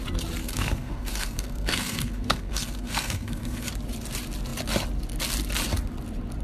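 Crisp, flaky kol böreği (rolled Turkish pastry) being cut with a blade, its baked layers crunching and crackling in a quick, irregular run of bursts.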